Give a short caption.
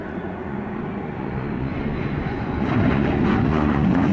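Twin turbofan engines of a Learjet 45-type business jet during its landing rollout.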